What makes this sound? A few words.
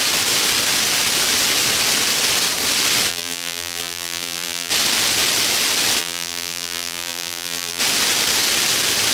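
rain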